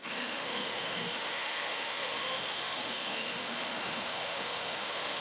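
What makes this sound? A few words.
RC truck engine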